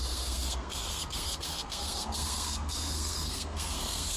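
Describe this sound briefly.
Aerosol spray-paint cans hissing in bursts of varying length, stopping and starting many times as letters are sprayed.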